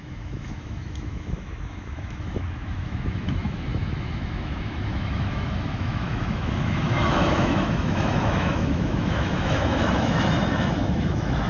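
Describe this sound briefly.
TUI Boeing 737 jet airliner's engines at takeoff power during the takeoff roll and climb-out.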